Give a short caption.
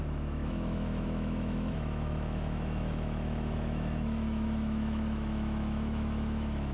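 ATV engine running steadily under way through snow, heard close from a camera mounted on the four-wheeler.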